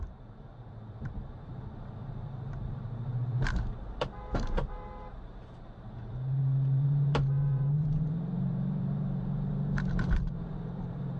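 Engine and road noise of a car driving on a highway, heard from inside the car; the engine note rises and grows louder about six seconds in. Several sharp clicks and two short pitched tones, one about four seconds in and one about seven seconds in, sound over the drone.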